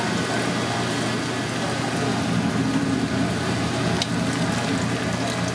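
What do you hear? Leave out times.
Hot oil in a commercial deep fryer sizzling steadily around breaded cutlets as they fry, a continuous bubbling hiss with fine crackle. A steady low hum of kitchen machinery runs underneath.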